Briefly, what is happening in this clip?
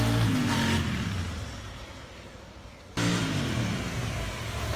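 Royal Enfield Interceptor 650's parallel-twin engine and exhaust as the motorcycle rides past.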